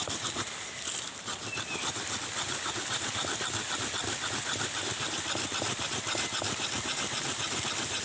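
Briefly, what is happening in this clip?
A hand saw cutting through a thick root of a serut tree (Streblus asper) in rapid back-and-forth strokes.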